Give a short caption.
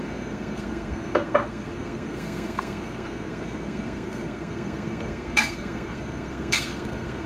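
Eating crispy KFC fried chicken: about a dozen short, sharp crunches and clicks at uneven intervals over a steady background hum.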